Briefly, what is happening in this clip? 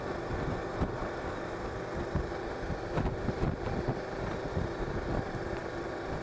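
Cruiser motorcycle's engine running under way, with road and wind noise.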